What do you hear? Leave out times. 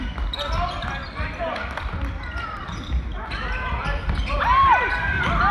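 Basketball game: many short, high squeaks of sneakers on the court floor and a ball being dribbled, with players calling out.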